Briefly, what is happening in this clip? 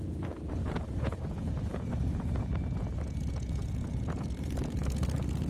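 Motorcycle engine running steadily at road speed, with wind buffeting the microphone.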